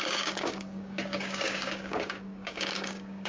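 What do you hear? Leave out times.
A barista making a drink.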